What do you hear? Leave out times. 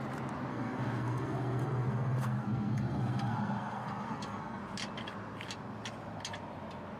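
A road vehicle passing.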